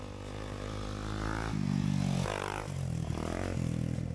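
Off-road motorcycle engine revving as the bike rides up to the jump, getting louder to a peak about two seconds in, then the revs rise and fall a few times.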